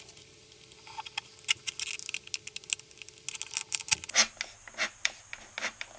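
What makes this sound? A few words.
plastic bottle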